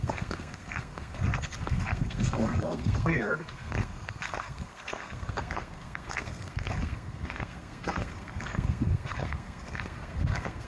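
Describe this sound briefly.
Footsteps walking on a gravel road and dry leaf litter, in an uneven run of steps.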